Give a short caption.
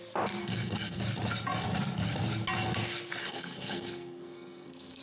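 Fenugreek seeds stirred in a small hot steel kadai as they dry-roast for pickle spice powder.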